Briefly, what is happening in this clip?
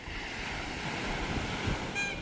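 Small sea waves washing onto a sandy beach.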